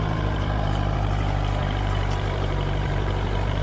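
Kubota four-wheel-drive tractor's diesel engine running steadily under load as it pulls a tine cultivator and disc harrow together in first high gear.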